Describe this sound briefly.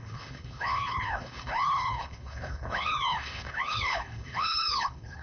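Newborn kitten mewing.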